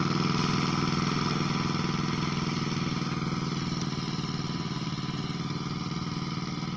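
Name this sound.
farm machine engine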